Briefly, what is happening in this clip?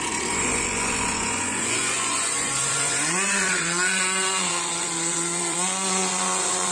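Small two-stroke gasoline engine of an RC racing boat running at full throttle as the boat speeds away across the water.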